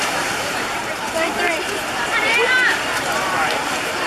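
Spectators shouting and cheering on swimmers during a race, with single voices calling out about a third of the way in and again around the middle to late part, over a steady wash of crowd noise.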